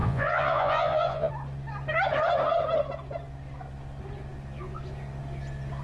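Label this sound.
turkey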